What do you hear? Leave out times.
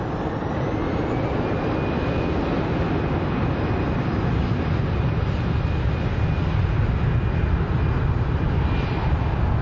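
Airbus A320 jet engines running as the airliner rolls onto the runway.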